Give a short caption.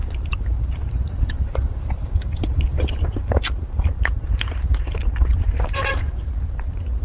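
Close-miked ASMR eating of a soft dessert: many wet mouth clicks and smacks of chewing.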